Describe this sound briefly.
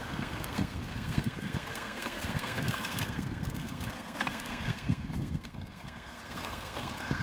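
The 60 W electric drive motors of the TITAN Fire Fighter robot prototype whine as the six-wheeled chassis climbs over rough dirt and rock, with stones crunching under the tyres. The builder judges these motors too weak for the robot's weight.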